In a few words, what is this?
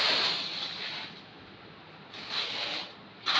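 trowel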